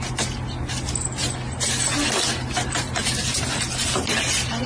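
Light taps and scuffs of a cat playing on a wooden floor, with two slightly louder knocks, over a steady low hum.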